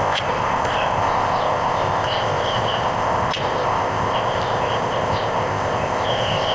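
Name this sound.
outdoor ambience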